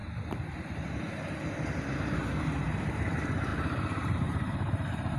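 Motor vehicle running along a road: steady engine and road rumble that grows louder, cutting out for an instant near the end and coming back louder.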